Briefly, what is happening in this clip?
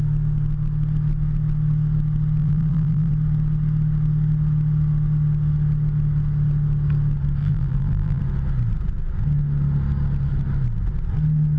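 Motorcycle engine running steadily at cruising speed, heard from the rider's seat.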